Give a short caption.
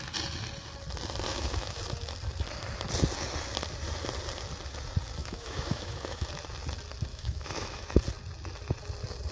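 Marinated chicken legs sizzling in a wire grill basket over hot charcoal: a steady hiss with scattered crackles.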